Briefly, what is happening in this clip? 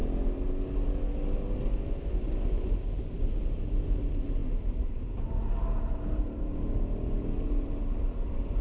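2015 Ford Mustang GT's 5.0-litre V8 heard from inside the cabin under hard track driving, with a heavy low rumble. The engine note climbs and falls in pitch several times as the car accelerates and slows through the gears.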